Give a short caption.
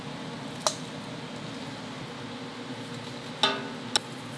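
Commercial kitchen prep sounds over a steady ventilation hum.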